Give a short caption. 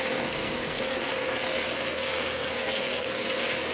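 A small boat's motor running steadily under way, over water and wind noise.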